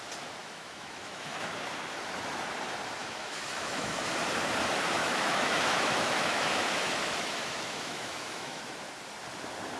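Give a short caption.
Sea waves and wind on the microphone.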